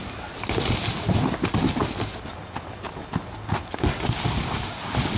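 Irregular knocks and thumps of empty cardboard moving boxes being handled and stacked.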